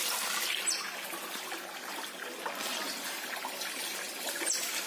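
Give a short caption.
Water pouring steadily from a garden hose into a plastic tub.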